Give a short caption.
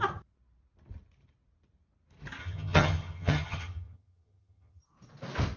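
A few dull thumps and knocks with stretches of silence between them.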